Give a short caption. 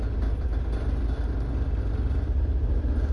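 Double-decker bus riding in city traffic, heard from its top deck.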